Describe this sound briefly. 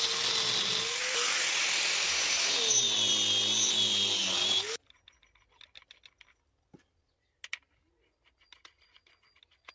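A power drill run in several short on-off bursts.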